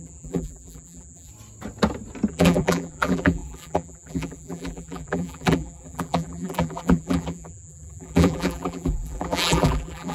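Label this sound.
ATV seat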